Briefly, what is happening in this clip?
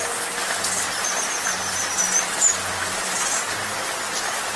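Steady rain falling.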